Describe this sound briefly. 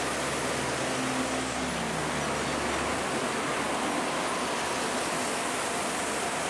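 Traffic on a rain-wet road: a steady hiss of truck and motorcycle tyres on wet asphalt, with engine noise from passing heavy trucks underneath.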